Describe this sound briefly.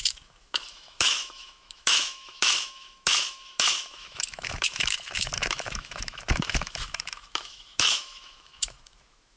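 Rapid pistol fire from a 1911-style pistol, shots coming in quick strings of two or more with short pauses between strings, as a practical-shooting stage is shot. Steel targets ring with a short clang when hit.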